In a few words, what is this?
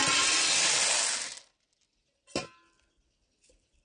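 chickpeas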